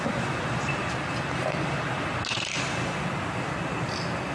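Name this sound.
bottle-top dispenser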